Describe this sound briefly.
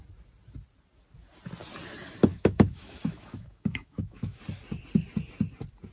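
A cat's front paws knocking and tapping on a car windshield in quick, uneven runs of soft thumps with a few heavier knocks, heard through the glass from inside the car.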